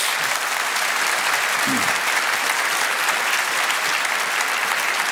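Studio audience applauding steadily after a contestant's score is announced, with a brief voice about two seconds in.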